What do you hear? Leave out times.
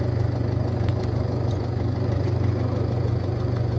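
Ford Fiesta 1.4 TDCi four-cylinder turbo-diesel idling steadily, heard from inside the cabin.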